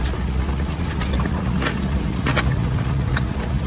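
Someone chewing a mouthful of loaded steak fries, with a few faint, irregular mouth clicks over a steady low hum in the car.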